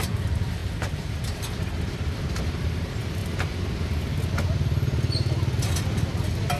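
Steady low engine rumble of passing or idling road traffic. Over it come a few short, sharp slaps of roti dough being flung and pressed onto a stainless-steel counter.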